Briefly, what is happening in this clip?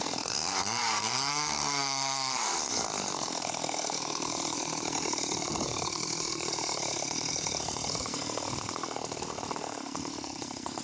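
Stihl MS 381 two-stroke chainsaw cutting into kapok tree trunks, its engine pitch dipping under load and rising again as the bar bites and eases.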